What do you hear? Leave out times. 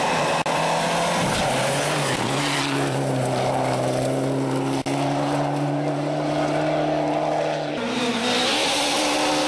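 Rally car engines running hard at high revs on a gravel stage, the engine note rising, falling and holding in pitch.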